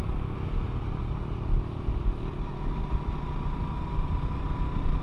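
Motorcycle engine running steadily at cruising speed, mixed with dense low wind and road noise on a handlebar-mounted microphone. A faint steady whine sits over it through the middle.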